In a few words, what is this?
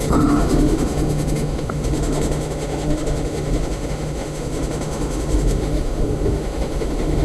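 colored pencil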